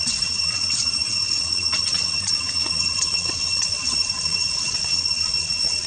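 Insects droning with a steady high-pitched tone over a low background rumble, with a few faint ticks.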